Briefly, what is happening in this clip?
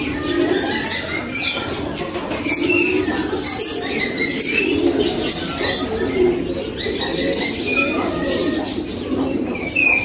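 Caged pigeons cooing over and over in low, rounded calls, mixed with many short high chirps from other birds and occasional fluttering of wings.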